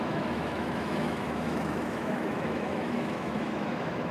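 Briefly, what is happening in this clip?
Steady outdoor background noise, an even rushing hiss with a faint constant hum.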